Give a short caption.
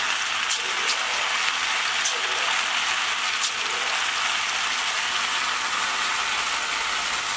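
Rice pakoda batter deep-frying in hot oil in an aluminium kadai: a steady, dense sizzle and crackle as the freshly dropped pieces bubble hard.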